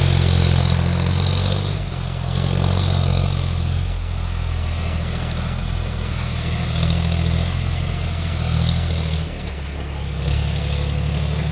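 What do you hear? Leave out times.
John Deere tractor's diesel engine working under load, pulling a fully loaded trolley, with a steady low engine note throughout.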